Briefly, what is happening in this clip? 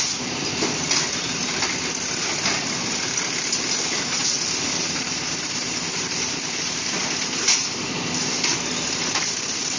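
CNC rebar straightening and stirrup bending machine running, a steady mechanical noise as the wire is fed through.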